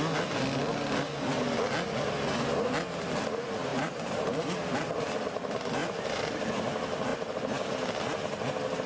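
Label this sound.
motorcycle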